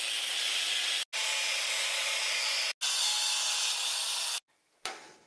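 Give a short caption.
Angle grinder cutting through the steel shackle rivets of a truck frame: a steady high grinding, broken by abrupt edit cuts.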